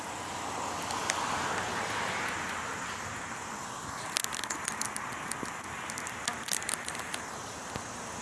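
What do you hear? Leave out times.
Street traffic noise: a car passes.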